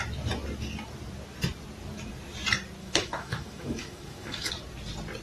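Playing cards being handled and dealt onto a table: faint, irregular clicks and taps of cards against the deck and the tabletop.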